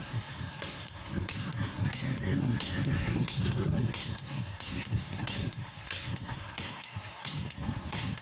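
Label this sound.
wood chopping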